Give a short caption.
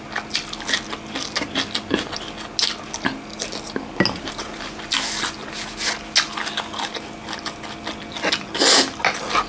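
Close-miked eating: crunchy bites and chewing of boiled fiddlehead fern greens, a rapid run of crisp crackling clicks.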